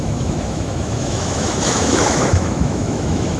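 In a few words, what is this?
wind and surf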